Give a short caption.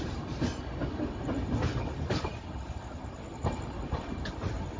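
Punjab Mail express coach running at speed, heard from its open door: a steady rumble of wheels on rail.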